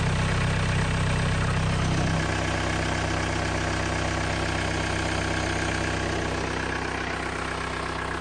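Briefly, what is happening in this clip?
Hyundai Santa Fe engine idling steadily, heard up close in the open engine bay.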